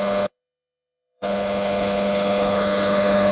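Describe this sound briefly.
Electric motor turning over a VW 2.0 turbo (CCTA) engine for a compression test.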